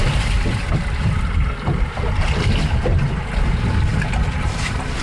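Wind buffeting the microphone over water splashing and lapping against the side of a small open boat, as a hooked dorado is brought alongside.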